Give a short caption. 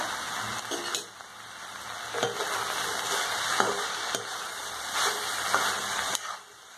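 Steel spatula stirring and scraping chopped cluster beans and potatoes around a kadai, with irregular scrapes and clanks against the pan over a soft sizzle.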